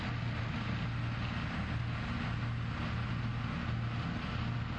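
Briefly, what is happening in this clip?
John Deere combine harvester's diesel engine and machinery running steadily: a loud, continuous low drone over a haze of mechanical noise.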